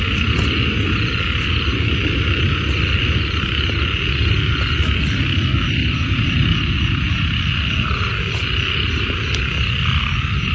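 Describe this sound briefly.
A dense chorus of many frogs calling at once, steady and unbroken, over a low rumble.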